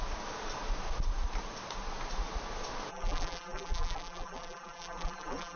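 Low, uneven rumbling bumps with a few light clicks: handling noise as things are moved about.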